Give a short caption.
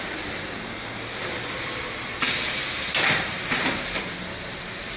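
Semi-automatic cellophane overwrapping machine running with a steady low hum.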